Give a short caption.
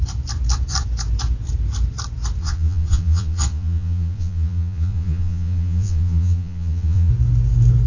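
Plastic comb and fingernails scratching a dry, flaky scalp between locs, lifting dandruff flakes.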